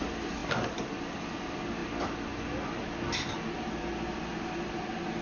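Food-shop kitchen ambience: a steady hum of equipment with indistinct voices underneath and a few sharp clicks and clinks.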